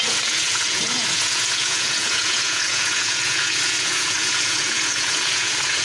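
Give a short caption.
Chicken pieces and onions frying in a pot with a steady sizzle, stirred with a wooden spoon.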